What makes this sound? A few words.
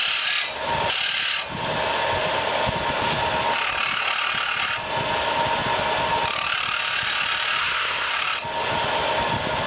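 disc sander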